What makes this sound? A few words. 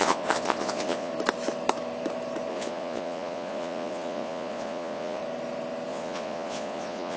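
clapping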